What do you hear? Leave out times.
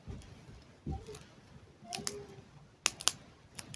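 Sharp, crisp clicks and snaps at irregular intervals.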